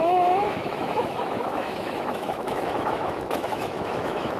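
Wicker basket toboggan's wooden runners scraping and rumbling steadily over wet asphalt during the downhill slide. A brief wavering tone rises over the scraping in the first second.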